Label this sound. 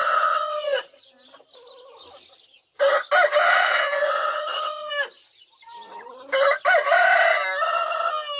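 rooster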